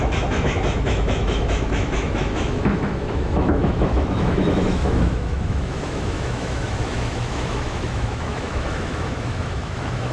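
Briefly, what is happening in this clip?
A water-ride boat being hauled up its lift ramp.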